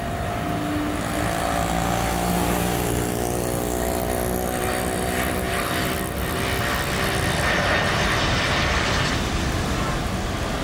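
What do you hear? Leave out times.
Jet airliner passing at low altitude: a steady roar of engine noise with an engine whine that slowly falls in pitch.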